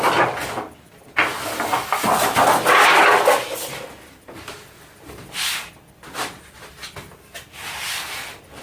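A 55-inch LED TV's plastic cabinet being handled and turned over on a bench, scraping and knocking. The loudest scrape comes about two and a half seconds in, followed by lighter clicks and taps.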